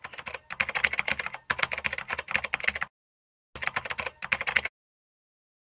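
A quick run of kiss smacks from lips blown into the hands, many sharp smacks a second, in two stretches with a short break about halfway, then stopping abruptly.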